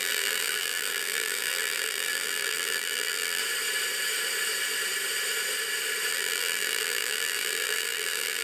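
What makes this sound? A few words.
coffee grinder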